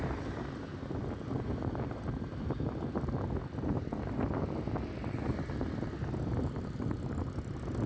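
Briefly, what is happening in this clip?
Motorcycle engine running steadily as it rides through city traffic, heard from a phone mounted on the rider's helmet, with road and wind noise.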